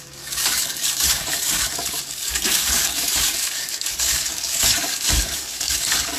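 A plastic-gloved hand squeezing and tossing siraegi (rehydrated radish greens) with a paste of gochujang, doenjang and minced garlic in a stainless steel bowl: irregular wet squelching and glove crinkling, starting about half a second in.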